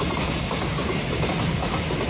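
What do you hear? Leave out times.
Container freight train hauled by an electric locomotive passing close by, its wagon wheels clattering steadily over the rail joints.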